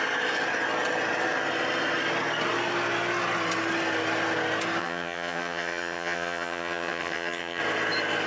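Engine of a front-loader or similar work machine running steadily, heard from inside its cab, with a constant whine over the engine note.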